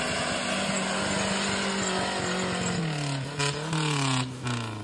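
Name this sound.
car engine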